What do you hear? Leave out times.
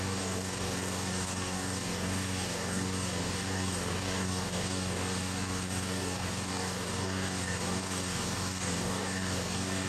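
Craftsman mower's 6.5 hp Briggs & Stratton Quantum single-cylinder engine running steadily at one constant speed, with no revving. It now runs after a loose carburetor plate that was letting in an air leak and a misrouted throttle cable were fixed.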